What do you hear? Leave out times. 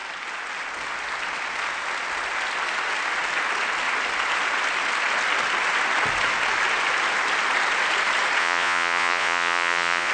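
Concert audience applauding, entrance applause as the conductor takes the podium.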